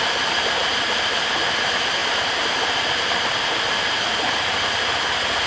種瓜坑溪, 成功里, Nantou County - River and Cicada sounds
River sound, Cicada sounds, Faced woods
Zoom H2n MS+XY